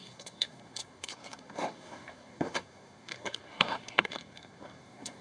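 Light, irregular clicks and knocks of a metal moped kickstand being handled and set down on a wooden workbench, the loudest a little before four seconds in.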